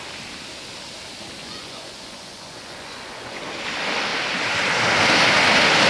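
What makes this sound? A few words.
waves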